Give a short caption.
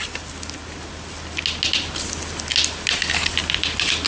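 Plastic clicks and scraping as a new drum cylinder is pushed into an HP CF219A imaging drum unit's housing.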